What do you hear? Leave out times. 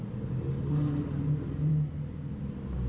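Small car engine running while driving in stop-start city traffic, heard from inside the cabin, its pitch shifting in steps.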